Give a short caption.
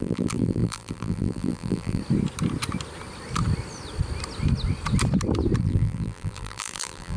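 Metallic clicks of cartridges being thumbed one at a time into a Mosin-Nagant M91/30 rifle's magazine.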